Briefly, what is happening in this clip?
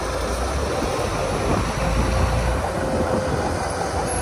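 Crawler bulldozers at work: diesel engines running steadily under the clatter of steel tracks, with a faint steady whine.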